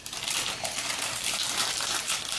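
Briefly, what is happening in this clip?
Small clear plastic zip-top bag crinkling as it is handled.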